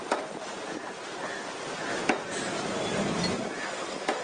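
Butcher's cleaver chopping boneless chicken on a wooden chopping block: four sharp, irregularly spaced chops over a steady background hum of noise.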